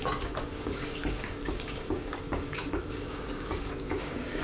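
Close-up eating sounds: wet chewing and mouth smacks with small clicks of fingers working food on plates, in a string of short crackles about twice a second, over a faint steady hum.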